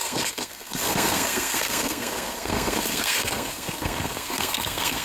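Footsteps crunching through snow, with a few sharp snaps, the loudest about four seconds in.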